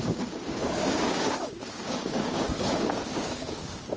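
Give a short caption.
Wind buffeting the microphone during a fast descent through deep powder snow, mixed with the rushing hiss of sliding over snow.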